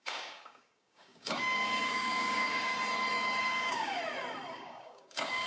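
A few light handling clicks at the chuck. About a second in, the EMCO Maximat Super 11 metal lathe is switched on and its motor and gear train run with a steady whine. The whine then glides down as the spindle winds down; a click follows near the end and the lathe starts up again at full speed.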